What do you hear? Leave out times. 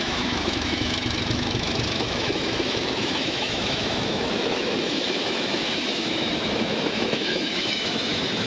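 Class 749 'Bardotka' diesel locomotive 749.107 hauling a train of double-deck coaches past.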